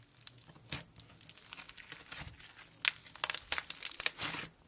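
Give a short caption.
Butter slime of slime and white Daiso clay being kneaded and stretched by hand.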